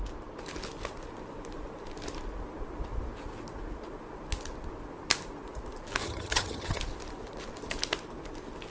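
Crinkling of a stapled courier parcel packet being handled while its staples are pried out with a small metal tool, with scattered sharp clicks and snaps, the loudest about five seconds in.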